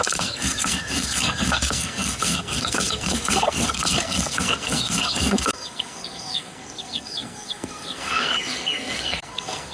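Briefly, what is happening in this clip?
Domestic chickens clucking, with small birds chirping high and many sharp clicks and taps.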